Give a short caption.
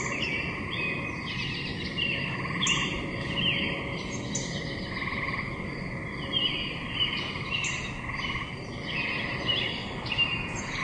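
A chorus of short, rapidly repeated animal calls, high-pitched and continuous.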